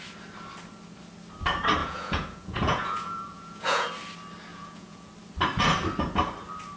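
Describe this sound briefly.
Plate-loaded barbell clunking and knocking in an irregular series of short hits while deadlifts are lifted and lowered.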